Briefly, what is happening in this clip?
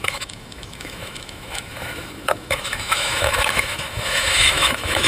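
Handling noise from a small action camera being moved and turned around.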